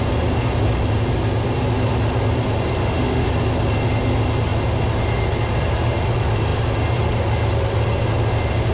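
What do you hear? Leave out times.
New Holland TX67 combine harvester running steadily while harvesting corn: an even, low diesel engine hum with faint steady higher tones from the machine.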